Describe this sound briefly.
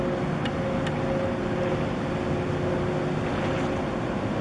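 Steady drone of a container ship under way, its engine and machinery humming in a few steady tones over a wash of wind and water noise.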